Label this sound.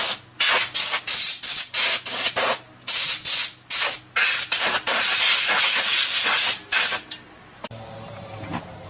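spray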